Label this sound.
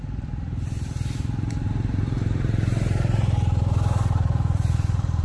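vehicle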